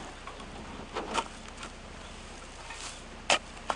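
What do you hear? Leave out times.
A shovel digging into dry soil: a string of scrapes and knocks at irregular intervals as the blade is driven in and soil is lifted.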